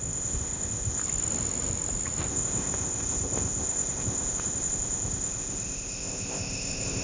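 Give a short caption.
Steady high-pitched insect chorus.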